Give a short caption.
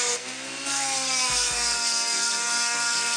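Small electric motor of a power tool running continuously, its whine sagging in pitch and recovering a couple of times, with a rasping hiss of metal being ground as the mini chuck is worked to enlarge its hole.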